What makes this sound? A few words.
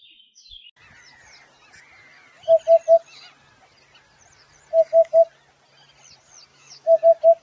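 birds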